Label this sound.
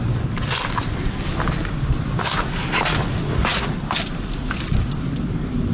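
footsteps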